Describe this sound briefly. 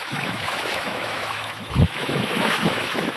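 Sea water rushing and splashing along a sailing yacht's bow and hull as it moves through the water.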